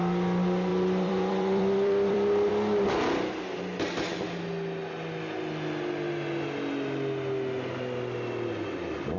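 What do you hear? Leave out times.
BMW M2's N55 turbocharged straight-six on a chassis dyno.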